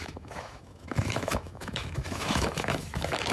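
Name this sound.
paper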